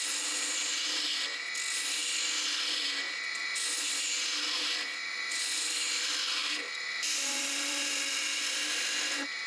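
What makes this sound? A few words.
wood lathe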